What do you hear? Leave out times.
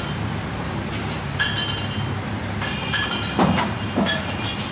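Butchers' knives and cleaver striking, giving about a dozen irregular sharp metallic clinks that each ring briefly, over a steady low rumble.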